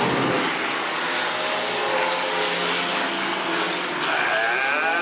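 Dirt-track Pro 4 race truck engines running loudly. About three and a half seconds in, an engine revs up and its pitch rises.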